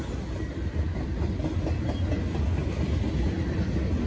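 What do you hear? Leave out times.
Freight train cars, boxcars and covered hoppers, rolling past at close range, with the steady sound of steel wheels running on the rails.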